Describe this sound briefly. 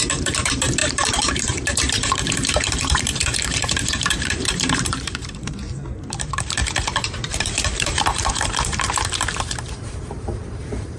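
Chopsticks beating an egg mixture in a stainless steel bowl: a fast clatter of clinks against the metal in two spells.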